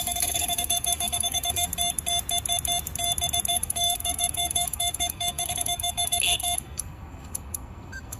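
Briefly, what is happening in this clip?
Carp-fishing bite alarm beeping rapidly in long runs, with a fast ticking between them. It signals a fish taking line off the rod.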